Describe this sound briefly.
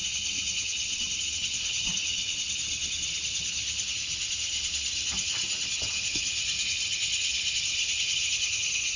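The spring-driven Meccano clockwork motor of a 1930 tractor model is running, its gear train giving a steady high whirr.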